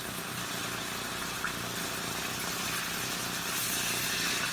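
Steady sizzling of thin beef steaks searing in plenty of butter, growing a little brighter near the end, with one short click about one and a half seconds in.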